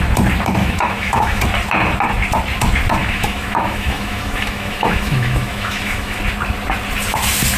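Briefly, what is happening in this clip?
Pestle pounding garlic and red chilies in a mortar.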